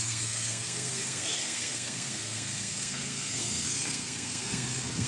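Fish steaks frying in oil on an iron griddle over a wood fire: a steady sizzle with a low hum underneath.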